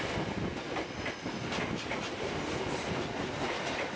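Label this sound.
commuter train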